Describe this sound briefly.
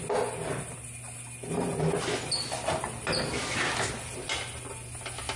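Handling noises at a metal workbench: a marker scratching and squeaking on a painted sheet-metal panel, with sharp clicks and taps of the panel and tools.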